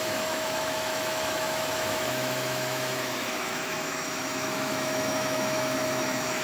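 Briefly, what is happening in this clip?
Kenmore Progressive Intelliclean bagless upright vacuum cleaner, made by Panasonic, running with a steady motor whine.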